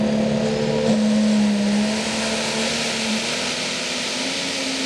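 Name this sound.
pulling tractor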